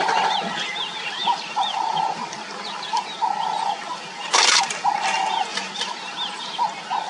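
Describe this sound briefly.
Animal calls.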